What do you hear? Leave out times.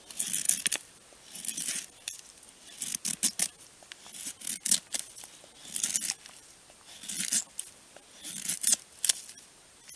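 Knife blade shaving thin curls down a wooden stick to make a feather stick.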